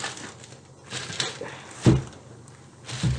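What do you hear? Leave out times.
Plastic grocery bag and a plastic bag of apples crinkling and rustling in short bursts as they are handled.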